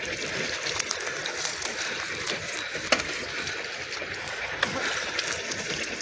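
Sea water splashing and washing against a small outrigger fishing boat, a steady rushing noise with a few sharp clicks, the clearest about two and a half seconds in.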